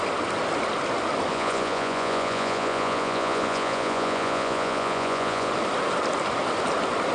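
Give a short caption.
Shallow river running fast over and around rounded boulders close by: a steady, even rush of water.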